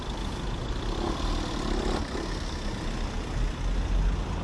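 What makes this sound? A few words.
traffic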